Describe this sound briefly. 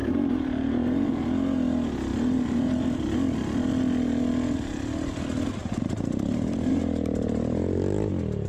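Enduro dirt bike engine running under the rider on a rough, rocky trail. The throttle is worked on and off.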